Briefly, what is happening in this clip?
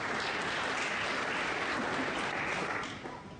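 Snooker audience applauding a pot of the black.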